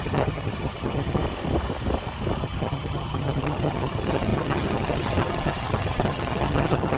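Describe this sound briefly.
A motor vehicle's engine running while wind buffets the microphone, a loud, uneven rumble.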